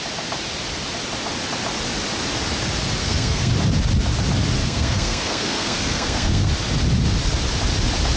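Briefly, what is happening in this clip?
Wind buffeting the microphone.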